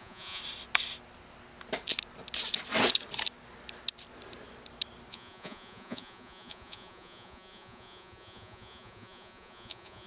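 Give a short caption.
Broan P4200 (CEC-built) 42-inch ceiling fan with a cast-iron spinner motor running on its variable low speed, with only a faint steady hum.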